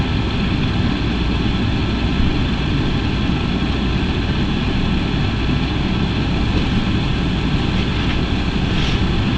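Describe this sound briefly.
Steady low background hum and rumble.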